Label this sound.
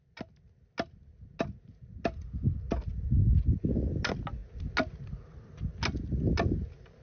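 chopping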